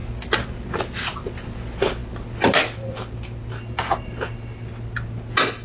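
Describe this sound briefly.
Metal spoon and fork clinking and scraping against a ceramic plate during a meal, irregular sharp taps with three louder clinks, over a low steady hum.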